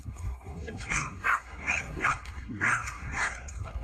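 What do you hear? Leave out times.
A young bulldog-type dog growls low while tugging on a hose in play. Over the growl come about eight short, high-pitched yelping cries.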